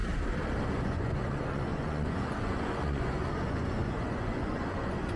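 Steady low rumble of vehicle traffic and road noise.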